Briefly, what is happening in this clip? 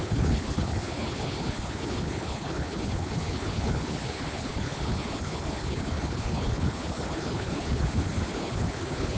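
Steady, even rush of water falling over an artificial waterfall into a shallow urban stream, with low gusts of wind on the microphone now and then.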